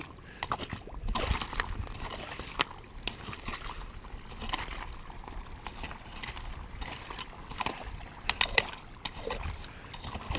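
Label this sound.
digging tool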